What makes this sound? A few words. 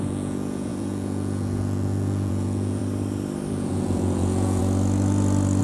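tractor engine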